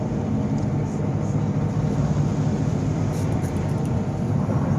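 Steady low rumble of background noise, with a few faint high ticks about three and a half seconds in.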